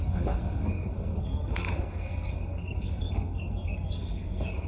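Small songbirds chirping, with short falling high calls near the start and again in the middle, over a steady low outdoor rumble. A single light click comes just under two seconds in.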